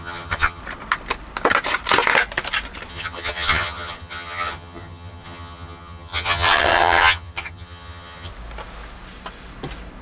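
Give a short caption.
Clinks, knocks and scrapes of a metal mess tin being handled and set down on a camp gas stove.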